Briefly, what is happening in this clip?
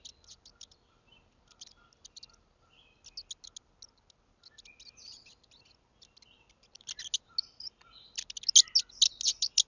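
Mice eating from a smear of food: rapid, high-pitched clicking of nibbling and licking.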